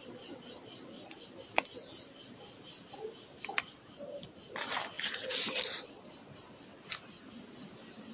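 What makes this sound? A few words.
insects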